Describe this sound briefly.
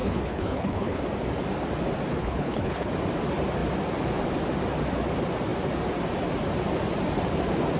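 Ocean surf breaking along a sandy beach: a steady, even wash of noise with no single wave crash standing out.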